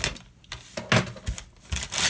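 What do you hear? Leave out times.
Clear plastic bag crinkling and rustling as a plastic model-kit sprue is handled and slid out of it, with irregular clicks of the plastic.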